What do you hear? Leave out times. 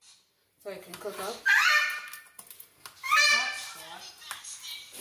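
A young child's voice in several bursts of high-pitched calls and babble, with no clear words.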